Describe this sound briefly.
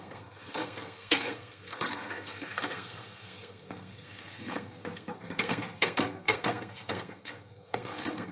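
Metal spoon scraping and clinking against a metal pot in irregular strokes, stirring thick rava kesari as freshly added sugar dissolves into it.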